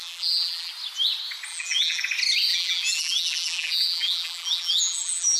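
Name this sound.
birds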